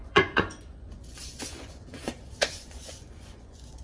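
A metal spoon clinking against glass seasoning jars and a metal pan while seasoning is scooped out. Two sharp clinks come close together about half a second in, then a few lighter taps and one more sharp clink over the next two seconds.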